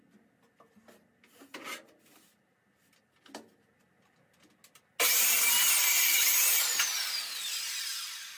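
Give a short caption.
Handheld circular saw cutting through a wooden board.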